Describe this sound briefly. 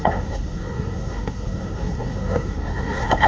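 Brush and leaves rustling against an airsoft player's gear, with a few sharp clicks or snaps.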